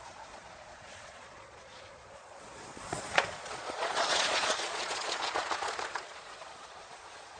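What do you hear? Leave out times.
Lego train running on plastic track, its wheels clattering and clicking over the rails.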